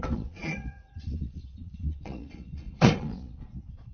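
Steel stand brackets being shifted and laid on a plywood tabletop: light knocks and scraping, then one sharp metallic clank about three seconds in.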